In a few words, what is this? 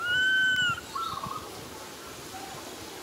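macaque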